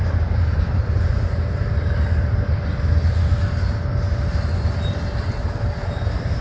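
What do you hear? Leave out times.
Double-stack intermodal well cars of a freight train rolling past: a steady low rumble of steel wheels on the rails.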